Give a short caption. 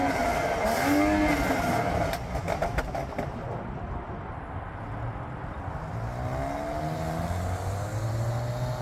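BMW F10 535i's turbocharged N55 inline-six revved up and down several times through its valved exhaust with the valves open, with sharp pops and crackles between revs from a stage 2 tune with soft pops.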